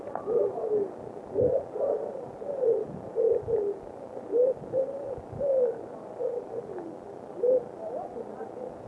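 A pigeon cooing, a faint run of short low notes repeated two or three times a second, thinning out near the end.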